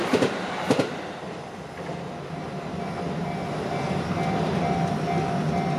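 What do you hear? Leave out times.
A train passes over the level crossing.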